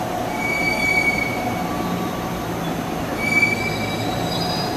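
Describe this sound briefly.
An electric commuter train moving slowly toward the platform.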